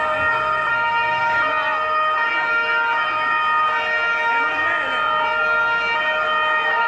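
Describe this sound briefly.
Two-tone police siren sounding steadily, switching back and forth between a low and a high note, over shouting crowd voices.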